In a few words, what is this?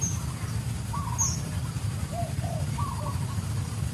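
bird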